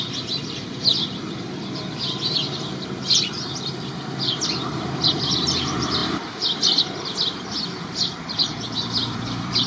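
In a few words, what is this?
bird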